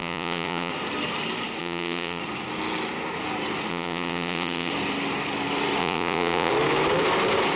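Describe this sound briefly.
Several demolition derby cars' engines running together, revving up and down as the cars drive and push at each other on a dirt track.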